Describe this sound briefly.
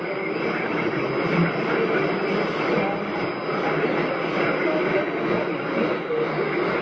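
Shortwave AM broadcast of Rádio Nacional da Amazônia on 6180 kHz, played through a Toshiba RP-2000F receiver's speaker. A voice comes through under a steady hiss of static, and the sound is thin, with little bass and little treble.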